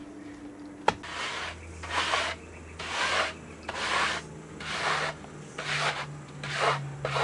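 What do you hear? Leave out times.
Gloved hands rubbing and smoothing wet mud plaster over the dome of a clay oven.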